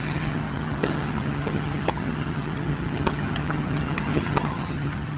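Tennis balls struck by rackets and bouncing on a grass court: sharp pops about once a second, the loudest about three seconds in, over a steady low rumble.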